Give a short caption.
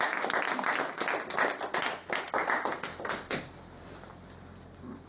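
A small audience clapping by hand.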